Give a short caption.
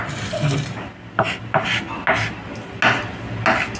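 Kitchen knife chopping garlic cloves on a bamboo cutting board.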